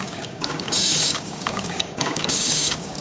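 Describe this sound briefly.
Fully automatic single-head terminal crimping machine running its cycle, crimping insulated fork terminals onto red wire.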